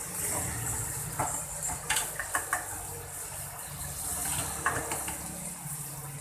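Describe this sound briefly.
Marinated pork pieces sizzling in a hot wok of oil and garlic, a steady hiss with a few light clicks of a utensil against the pan.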